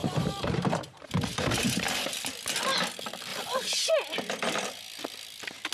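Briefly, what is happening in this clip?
A BMX bike crash on asphalt: the bike and rider hit the ground with a clatter and several sharp knocks, mixed with people's voices.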